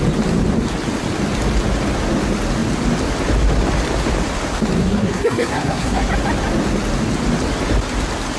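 Heavy rain falling steadily, with low thunder rumbling several times underneath.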